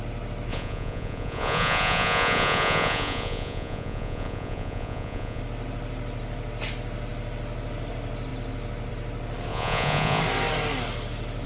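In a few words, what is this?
chainsaw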